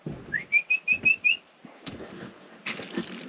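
A person whistling to call a dog: a short upward whistle followed by a quick run of five or six short, even notes, about half a second in, with a few light knocks around it.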